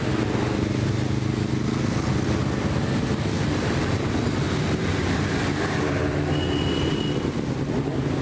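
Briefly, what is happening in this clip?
A procession of motorcycles and scooters riding past one after another, their engines running steadily, with short horn toots several times among them.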